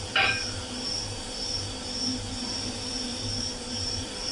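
A steady machine hum that pulses about twice a second, with one sharp click about half a second in.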